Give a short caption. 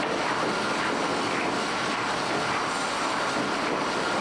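Horizontal boring mill running.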